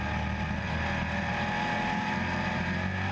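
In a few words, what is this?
race car engine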